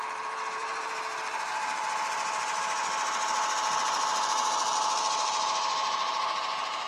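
Model Irish 141 class diesel locomotive running with an ESU DCC sound decoder, its recorded diesel engine sound playing steadily through a bass-enhanced speaker along with the model's running noise on the track. It gets louder as the locomotive passes close by, about halfway through, then eases off near the end.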